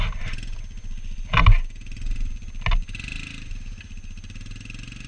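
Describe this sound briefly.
A few knocks of the camera being handled close to the microphone, over the steady low hum of a towing vehicle's engine.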